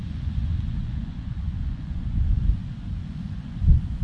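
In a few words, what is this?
wind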